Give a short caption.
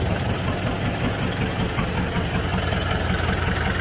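Modified landi jeep's engine exhausting through a fitted New Holland tractor silencer.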